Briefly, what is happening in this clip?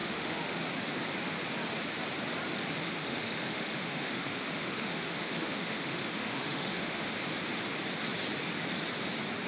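Steady rushing of a mountain stream's water, an even wash of noise without pauses.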